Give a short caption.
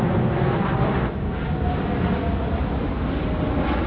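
Loud engine noise of a Blue Angels display aircraft flying past, steady with slight swells and dips.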